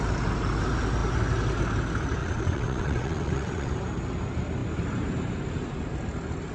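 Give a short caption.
Class 37 diesel locomotive 37607.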